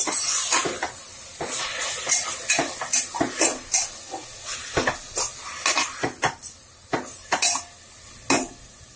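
A ladle scraping and knocking against the inside of a pressure cooker as grated beetroot and a ground tomato, ginger and garlic paste are stirred together, with irregular strokes and a few louder knocks near the end. A faint sizzle of the masala frying in oil runs underneath.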